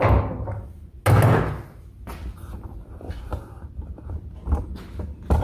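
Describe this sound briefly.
Handling knocks and thunks.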